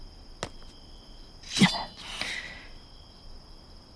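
Night ambience of crickets, a steady high chirping trill, with a few sharp ticks. About one and a half seconds in comes a short loud sound, followed by a brief whoosh.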